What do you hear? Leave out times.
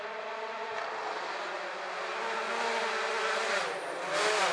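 World Rally Car 1.6-litre turbocharged four-cylinder engines at full throttle as several cars pass one after another. The revs climb and drop again and again through rapid gear changes and lifts, with a hiss of tyres on loose gravel.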